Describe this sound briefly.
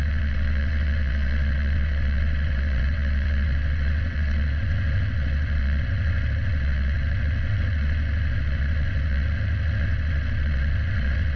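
Tatuus Formula 4 single-seater's Abarth 1.4-litre turbocharged four-cylinder idling steadily at about 1,400–1,500 rpm with the car stationary, picked up by an onboard camera behind the driver's head.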